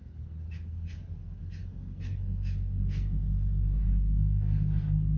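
Pastel pencil scratching on pastel paper in about eight short, quick strokes laid down to build up fur. Underneath is a steady low rumble that grows louder about one and a half seconds in.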